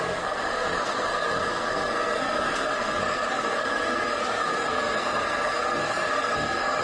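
Handheld propane torch burning with a steady hiss, its flame played on a rusted brake caliper to heat it.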